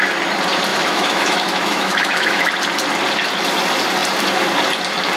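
Sausages sizzling in hot fat in a frying pan: a steady hiss with small crackles and a few light clicks.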